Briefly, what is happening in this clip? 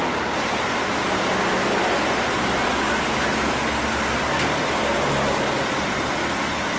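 Bus engine running steadily at idle, under a loud, even wash of noise.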